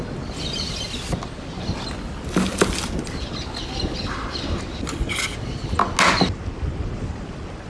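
Handling of an Apple Pencil's cardboard box: the box sliding out of its sleeve and being opened, with soft scraping and rustling and a few light clicks. One sharper tap stands out about two-thirds of the way through.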